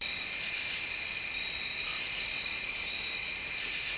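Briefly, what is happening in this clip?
Steady night chorus of crickets and other insects, several trilling at once at high pitch.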